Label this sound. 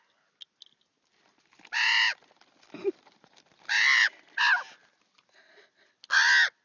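raven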